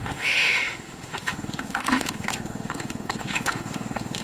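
Water splashing and sloshing in a plastic tub as a freshly caught eel is handled over it. A noisy splash comes about half a second in, then a run of sharp, irregular splashes and drips.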